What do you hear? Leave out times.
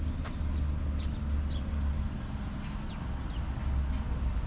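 Outdoor background noise.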